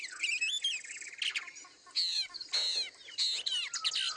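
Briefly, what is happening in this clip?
A chorus of several songbirds calling and singing at once.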